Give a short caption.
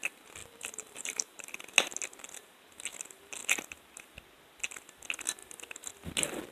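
Kitten gnawing and crunching a raw chicken back: faint, irregular crunches and clicks of bone and cartilage being chewed.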